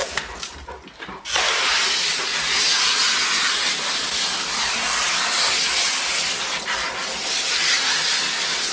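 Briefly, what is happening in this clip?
Water and shampoo spraying from a hose sprayer with a shampoo canister, set to a narrow center jet, into a dog's thick wet coat.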